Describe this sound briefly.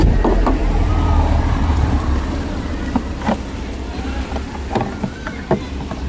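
Plastic clicks and knocks as the oil filler cap and the plastic engine cover of a BMW N46 four-cylinder are handled and lifted off.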